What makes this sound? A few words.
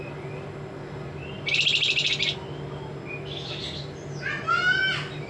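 songbird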